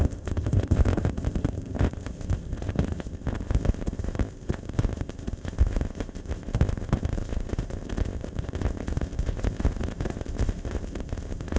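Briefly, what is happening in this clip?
Wind buffeting the microphone on a moving mountain bike, a steady low rumble with frequent small rattles and knocks as the bike jolts over a rough dirt track.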